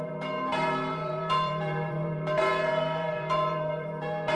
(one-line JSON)
{"title": "Court-St.-Étienne, Belgique - Les cloches", "date": "2014-07-12 19:00:00", "description": "Recording of the Court-St-Etienne bells, inside the bell tower.", "latitude": "50.64", "longitude": "4.57", "altitude": "79", "timezone": "Europe/Brussels"}